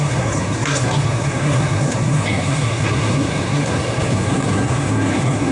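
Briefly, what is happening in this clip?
Bread pakora deep-frying in hot oil in a kadhai: a steady, soft sizzle. A few light clicks of a slotted metal spoon against the pan come as the pakora is turned.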